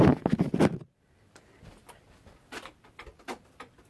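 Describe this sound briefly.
Paint roller work.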